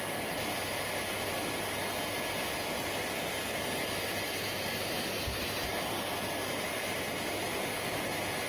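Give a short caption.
Handheld hair dryer running steadily on hair, a constant rush of blown air with a faint high motor whine.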